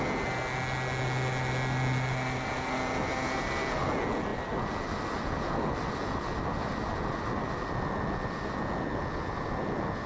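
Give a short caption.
Motor and propeller of a radio-controlled model Cessna Cardinal in flight, a steady whine over rushing wind from on board.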